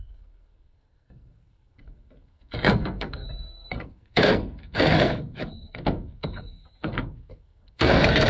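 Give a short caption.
Power drill cutting a hole through the camper's ribbed metal siding with a hole saw.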